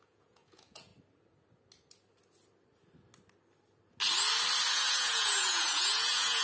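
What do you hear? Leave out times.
Light handling clicks.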